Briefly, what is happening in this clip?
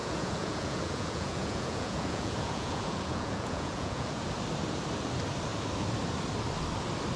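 Steady rush of stream water flowing over rocks.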